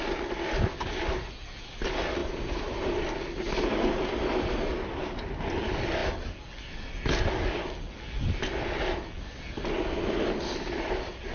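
Mountain bike tyres rolling on an asphalt pump track, the rolling noise swelling and fading through the rollers and berms, with three sharp knocks as the bike hits bumps.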